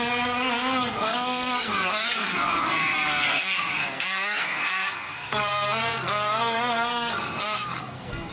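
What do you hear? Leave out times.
Two-stroke gas engine of an RC short course truck, a Taylor 46GT, revving up and down again and again as the truck is driven, its pitch rising and falling with the throttle.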